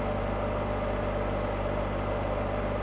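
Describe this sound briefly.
Triumph Explorer three-cylinder motorcycle engine running at a steady road speed, with a broad rush of noise.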